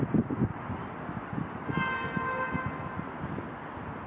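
Wind buffeting the microphone in irregular low gusts. About halfway through, a faint steady pitched tone is held for about a second.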